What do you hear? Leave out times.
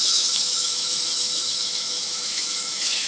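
Sandpaper hissing against the inside of a turned wooden bowl spinning on a wood lathe.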